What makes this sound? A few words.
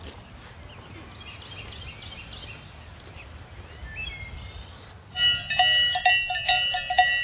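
cowbell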